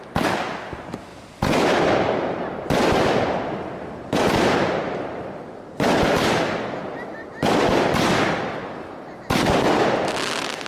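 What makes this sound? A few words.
fireworks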